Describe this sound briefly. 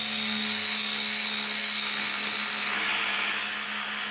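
Corded electric drill driving a reciprocating saw attachment, its blade sawing through a piece of metal: a steady motor hum and whine under the rasp of the blade on metal.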